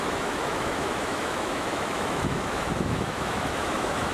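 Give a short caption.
River water rushing fast over boulders in a steady, even roar of whitewater.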